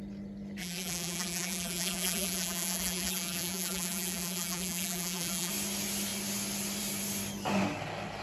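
ATLANT 45Y82 front-loading washing machine draining after the prewash: the drain pump hums steadily while water rushes out through it. Near the end the hum breaks off with a brief louder burst of noise.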